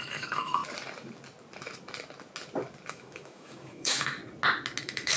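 Aluminium beer can and glassware handled on a wooden table. A short loud hissing burst comes about three and a half seconds in and another half a second later, then a quick run of sharp clicks and knocks near the end.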